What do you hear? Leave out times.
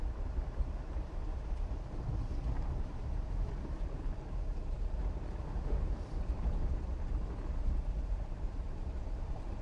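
Steady low rumble of a vehicle driving along a rough dirt track in heavy rain, heard from inside the cab, with the hiss of rain on the vehicle mixed in.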